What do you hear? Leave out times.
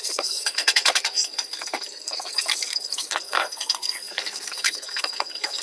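Screwdriver turning screws out of an old amplifier's sheet-metal case: quick runs of small metallic clicks and scrapes, with knocks as the metal cover is handled. A thin, steady high tone sounds underneath.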